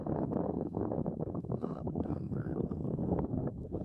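Strong wind buffeting the microphone: a loud, steady, rough rumble.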